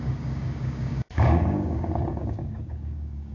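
Mansory-tuned Bentley Bentayga's engine idling steadily through its exhaust, cut off by a brief dropout about a second in. It is followed by a loud flare of the engine that settles back down toward idle.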